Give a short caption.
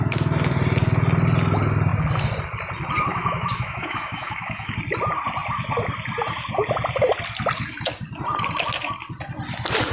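Fishing rod and reel being handled on a river bank.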